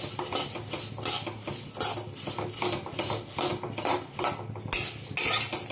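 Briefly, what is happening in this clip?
Metal spatula scraping and knocking against a metal kadai as flattened rice (chire) is stirred continuously while it roasts.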